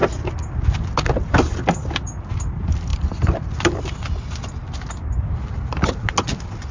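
A bunch of keys jangling in hand: irregular light metallic clicks and jingles, several a second at times, over a low steady rumble.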